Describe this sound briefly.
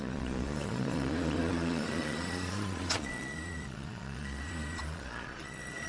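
Toyota car's engine heard from inside the cabin while driving, its pitch rising and falling with acceleration.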